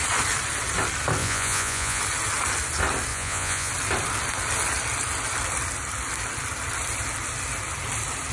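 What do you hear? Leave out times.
Shredded chicken in chipotle sauce sizzling in a pan as it is stirred with a spoon, with scattered clicks of the spoon against the pan. The sizzle slowly dies down.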